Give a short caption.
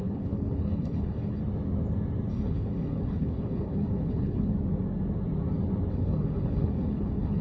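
Sikorsky S-64 Aircrane heavy-lift helicopter hovering.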